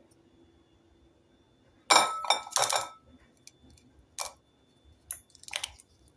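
A plastic tofu tray being set down upside down on a ceramic plate, a clatter of several quick knocks about two seconds in, then a few shorter separate taps as a hand presses on the tray.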